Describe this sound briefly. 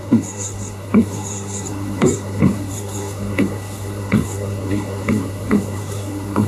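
A stylus tapping and sliding on an interactive touchscreen board as a formula is written by hand.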